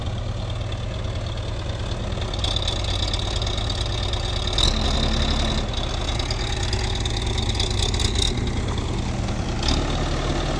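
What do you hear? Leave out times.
Case backhoe loader's diesel engine running at idle just after starting, a steady low rumble.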